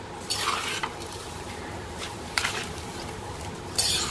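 Metal spoon stirring carrot and radish pieces coated in mustard oil and ground spices in a stainless steel bowl: a few short, soft scraping swishes, about half a second in, near three seconds in, and again near the end.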